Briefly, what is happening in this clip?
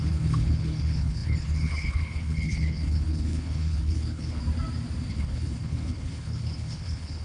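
Insects chirring steadily in a high, faintly pulsing trill over a low, steady rumble.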